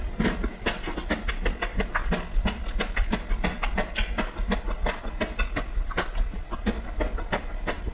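Close-miked eating of a coated ice cream bar: the hard outer shell cracking as it is bitten off and chewed, many sharp crunchy clicks a second over a steady low hum.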